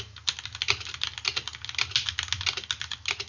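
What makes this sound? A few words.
mechanical keyboard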